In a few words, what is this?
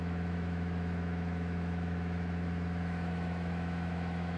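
aircraft engine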